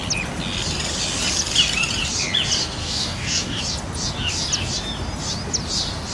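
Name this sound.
birds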